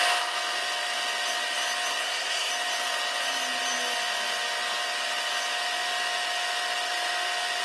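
Milling machine spindle running with a steady whine while a 5/8-inch radius-ended end mill skims the surfaces of the cast mill base. A louder hiss for about the first half second, then it settles to an even run.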